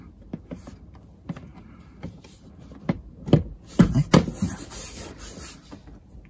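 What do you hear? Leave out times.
A plastic dashboard end cover on a Volkswagen e-up is handled and pressed into place by hand, with light rubbing and small clicks.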